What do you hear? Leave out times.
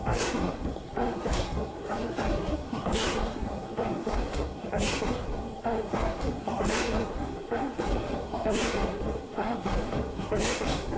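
1891 Andrews 3 horsepower single-cylinder oil engine, converted to run on paraffin, running at a slow, steady speed.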